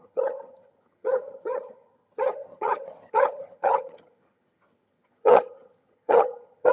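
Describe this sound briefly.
German Shepherd barking in quick runs of several barks, separated by short pauses.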